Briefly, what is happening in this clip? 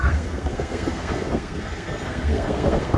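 Wind buffeting the microphone over the wash of choppy sea around a small boat.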